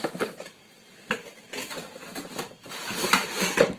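Cardboard box and packaging being handled and rummaged through: a string of small irregular clicks, taps and scrapes, loudest near the end.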